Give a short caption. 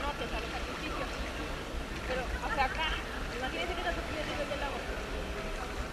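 Indistinct voices of people talking over a low, steady rumble.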